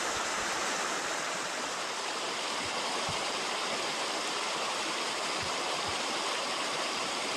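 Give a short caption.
A rocky stream rushing and splashing.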